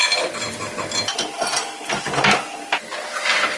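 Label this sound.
power tool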